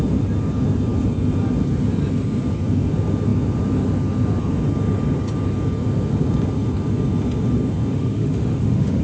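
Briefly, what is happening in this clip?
Aeroplane cabin noise in flight: a steady, unchanging rumble of engines and airflow, with a faint steady whine above it.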